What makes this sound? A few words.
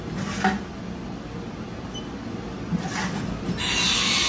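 machine shop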